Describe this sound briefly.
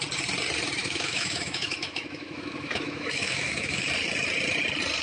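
Corded electric demolition hammer breaking up asphalt: its chisel bit rattles rapidly and steadily against the road surface, with several brief lulls in the hammering.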